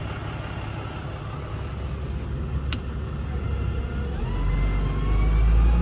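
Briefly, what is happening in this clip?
Ram 5500's 6.7 Cummins diesel engine idling steadily.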